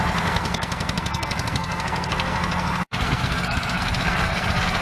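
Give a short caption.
1964 Deutz D15's single-cylinder air-cooled diesel engine running steadily under the load of pulling a plough, its firing strokes coming evenly.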